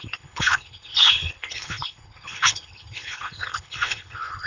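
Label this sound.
rooster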